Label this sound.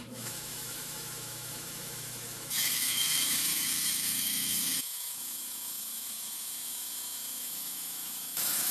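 rock saw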